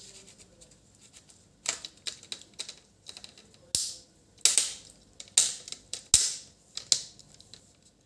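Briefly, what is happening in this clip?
Plastic display bezel of an HP ProBook 440 G4 laptop being pressed onto the screen lid by hand, its clips snapping into place.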